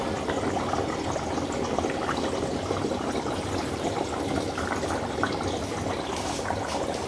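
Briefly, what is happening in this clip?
Dry ice bubbling steadily in hot soapy water in a stainless steel sink, the escaping gas churning the water like a boil and crackling through a growing mound of suds.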